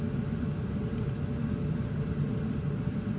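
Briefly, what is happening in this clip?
Boeing 787-8 Dreamliner cabin noise in flight: a steady low rumble with a faint steady hum above it.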